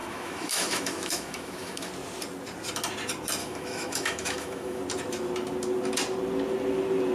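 Small metal clicks and taps as a sheet-metal PCI slot cover is fitted back into a Dell PowerEdge R720's rear expansion slots; the loudest click comes about a second in, with scattered lighter ones after. A faint steady hum runs underneath.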